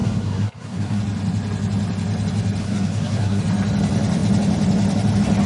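Twin-tub washing machine's wash motor turning its newly fitted gearbox, a steady electric hum with no grinding from the gears: the worn-gear noise is gone. The sound breaks off for an instant just under half a second in.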